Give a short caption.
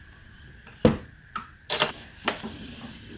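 A few light knocks and clicks, with some faint rustling, as a wooden telescope is handled and moved, over a faint steady high whine.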